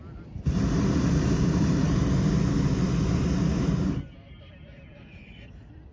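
Hot-air balloon's propane burner firing in one steady blast of about three and a half seconds, starting suddenly about half a second in and cutting off sharply.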